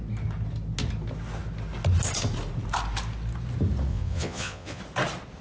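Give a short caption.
Orpington hen making soft clucks and chirps in a small room.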